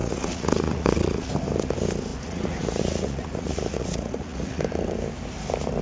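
Domestic cat purring steadily, close to the microphone.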